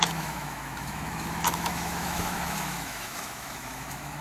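UAZ Bukhanka van's engine running steadily while the van drags a log, then easing off about three seconds in. Two sharp clicks sound in the first two seconds.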